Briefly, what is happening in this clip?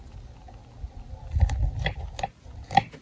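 Knife sawing through a layered bread sandwich on a ceramic plate: irregular rasping and scratching strokes of the blade through the bread, with a few light clicks.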